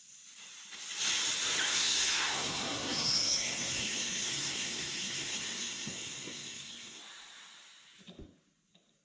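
Air hissing out of a pneumatic tyre valve as the tyre is partly deflated. The hiss starts about half a second in, fades slowly as the pressure drops, with a short rising whistle early on, and stops suddenly near the end with a small knock.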